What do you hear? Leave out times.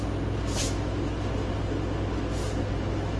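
Steady low background hum and rushing noise, with scattered light clicks of a fork and chicken pieces as they are moved from a frying pan onto a salad plate.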